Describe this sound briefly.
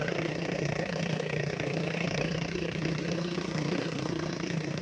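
Engine of a motorized bangka running steadily under way, a constant drone with water hissing along the hull.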